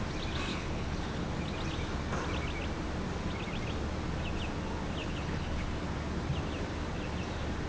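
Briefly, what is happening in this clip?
Birds chirping over a steady low background hum.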